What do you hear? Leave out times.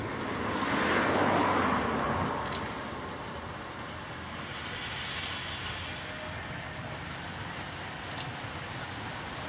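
Road traffic: vehicles pass one after another over a steady rumble, with three swells.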